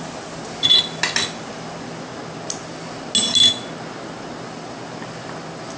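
Small metal fly-tying tools clicking and clinking: a pair of sharp clicks about half a second in, a single one shortly before the middle, a louder cluster of clinks around the middle, and two more at the very end, each with a brief metallic ring.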